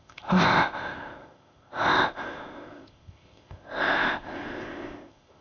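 A person breathing hard close to the microphone: three loud, sharp breaths, each trailing off more quietly.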